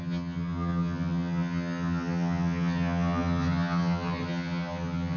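Sports car's exhaust at low revs, running steadily as the car drives slowly past, with a low-pitched note that rises and falls slightly.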